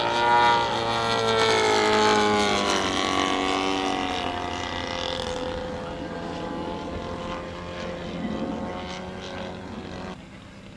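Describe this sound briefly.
Engine and propeller of a model Gee Bee airplane flying past.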